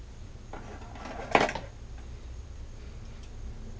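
A brief rustle and clatter of small hard objects being handled, ending in one sharp click about a second in, over a steady low hum.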